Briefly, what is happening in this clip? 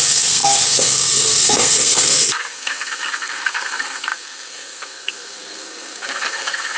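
Onions and cumin sizzling in oil in a pressure cooker, stirred with a wooden spatula that scrapes against the pot; the onions are frying toward golden brown on high flame.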